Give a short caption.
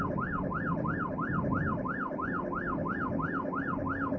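Ambulance siren on a rapid yelp.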